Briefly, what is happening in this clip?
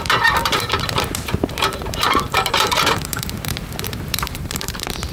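Clicks and rattling of a stainless-steel mesh coffee roaster being handled at its hatch, over a crackling campfire.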